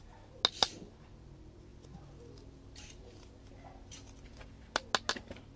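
Knife blade cutting into a wooden bow-drill fireboard, opening up the ember notch so the ember can come out of the hole: two sharp cuts about half a second in, then a quick run of four near the end.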